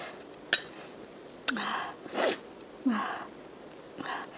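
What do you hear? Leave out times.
Several short sniffs and sharp hissing breaths, a reaction to very hot king-chili panipuri.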